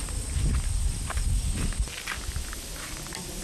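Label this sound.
handling noise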